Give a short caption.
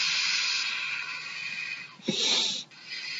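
A person blowing by mouth into the valve of an inflatable camping pillow: long, breathy puffs of air.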